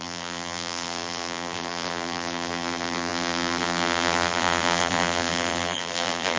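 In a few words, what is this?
freight train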